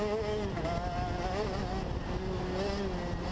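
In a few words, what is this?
dirt bike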